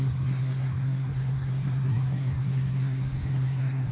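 Towing motorboat's engine running at a steady, unchanging pitch, with water rushing in the wake.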